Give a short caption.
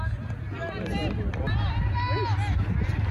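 Distant shouts and calls from soccer players and sideline spectators carrying across the field, over a constant low rumble of wind on the microphone.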